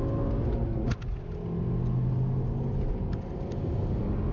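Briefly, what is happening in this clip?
Volvo S60R's turbocharged five-cylinder, heard from inside the cabin, accelerating hard through the gears of its manual gearbox.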